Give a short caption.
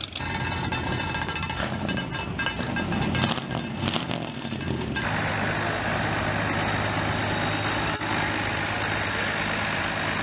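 Rat rod truck engines running as the trucks roll slowly past, heard in a run of short clips cut one after another.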